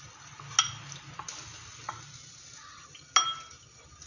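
Metal spoon stirring cornstarch and water in a bowl, scraping, with a few sharp ringing clinks of the spoon against the bowl, the loudest near the end.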